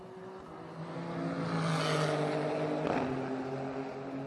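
Renault Sport RS 01 race car with its twin-turbo V6 passing by on the straight: the engine note swells, is loudest about two to three seconds in, and drops in pitch as the car goes past, then fades away.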